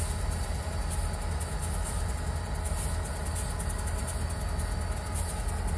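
Diesel-electric freight locomotives idling: a steady, even, low engine rumble.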